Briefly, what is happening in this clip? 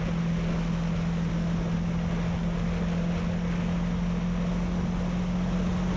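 Honda CB300F single-cylinder engine running steadily at cruising speed.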